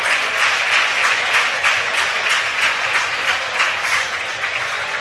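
Crowd applauding: a dense, even patter of many hands clapping that eases off slightly near the end.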